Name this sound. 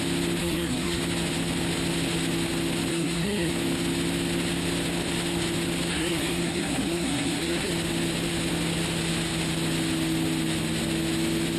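motorcycle engine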